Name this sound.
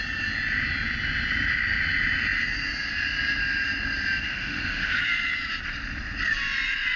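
zip line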